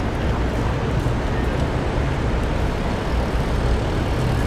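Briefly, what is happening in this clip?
Steady city street traffic noise, a low rumble of passing vehicles.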